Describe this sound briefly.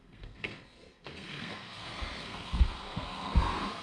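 Rustling and a few light clicks.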